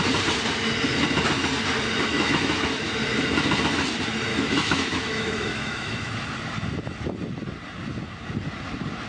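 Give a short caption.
CBH grain train's hopper wagons rolling past, wheels clattering rhythmically over the rail joints with a steady hum.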